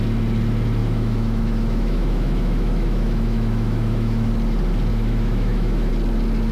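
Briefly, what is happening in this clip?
Twin-engine Cessna 340A's Continental TSIO-520 piston engines and propellers droning steadily on final approach, heard inside the cabin.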